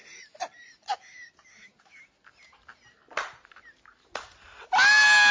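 Rooster crowing loudly about five seconds in: one long, slightly falling call. Before it there are only faint short chirps and a few small knocks.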